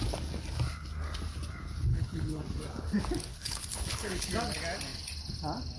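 Mountain bike rolling down a dirt forest singletrack: a steady low rumble from the tyres and wind, with irregular sharp clicks and rattles from the bike as it rides over roots and bumps.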